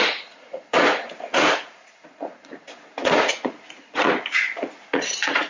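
Plastic trim clips snapping loose as a door's window-switch panel is pried out with a plastic pry tool: a series of sharp, irregularly spaced clicks and snaps, several close together near the end.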